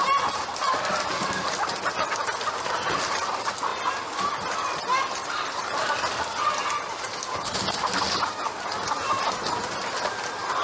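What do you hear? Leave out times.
A large flock of hens clucking, many overlapping calls forming a continuous chatter.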